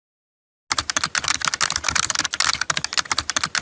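Rapid typing on a computer keyboard: a fast, uneven run of key clicks that starts about a second in.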